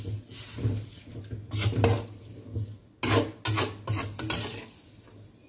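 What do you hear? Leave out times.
Perforated steel spatula scraping and knocking around a steel kadai as chicken and carrots in a watery curry gravy are stirred, with a sizzle from the pan underneath.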